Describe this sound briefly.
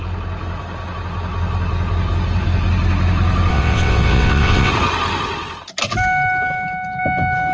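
Ford F450 brush fire truck's engine running.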